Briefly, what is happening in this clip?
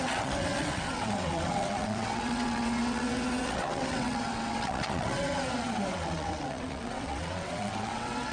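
AutoCar ACX garbage truck with a McNeilus Meridian front-loader body, its compressed-natural-gas engine revving up and down to drive the hydraulics while the arms and the Curotto-Can lift and dump a cart. A whine that repeatedly dips and climbs again with the revs runs under it, and there are a few sharp knocks from the mechanism.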